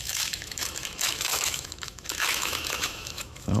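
Foil wrapper of a Topps Chrome trading-card pack crinkling in irregular crackles as it is torn open and peeled off the cards.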